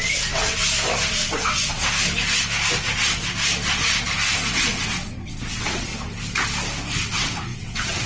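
Long-handled bristle scrub brush scrubbing a wet, soapy concrete floor in quick back-and-forth strokes, with a couple of brief pauses about five and a half and seven and a half seconds in.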